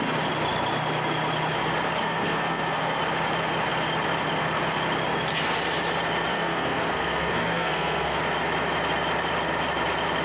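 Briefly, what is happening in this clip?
Semi-truck's diesel engine idling steadily.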